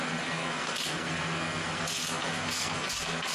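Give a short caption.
Hand ratchet turning a bolt on a motorcycle exhaust clamp, loosening it.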